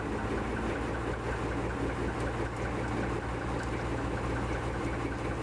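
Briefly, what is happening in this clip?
Class 14 diesel-hydraulic shunter D9521 running, its engine heard steadily from on board the train.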